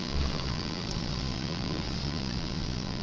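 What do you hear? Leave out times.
A vehicle driving on a wet road, heard from inside the cabin.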